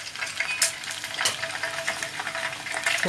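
Cicadas deep-frying in a saucepan of hot oil: a steady sizzle broken by a few sharp crackles and pops. The frying is fairly subdued, which the cook takes for the oil's temperature dropping.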